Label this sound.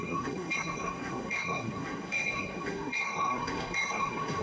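train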